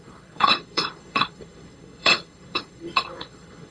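Metal fork clinking against a plate as food is picked up, six or seven sharp ringing clinks at an uneven pace, the loudest about a second in and past the middle.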